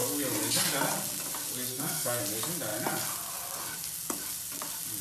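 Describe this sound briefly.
Curry masala sizzling in a nonstick wok while a spatula stirs and scrapes it, a steady hiss broken by short scraping strokes.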